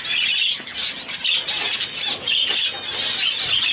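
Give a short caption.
Small finches chirping and calling in a dense, continuous chorus of many overlapping short high calls, as in a busy aviary.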